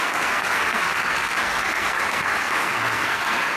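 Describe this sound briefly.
Large audience clapping steadily, a dense even applause.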